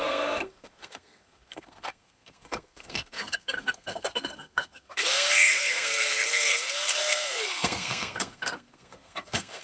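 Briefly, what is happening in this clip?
Drill press boring into steel plate.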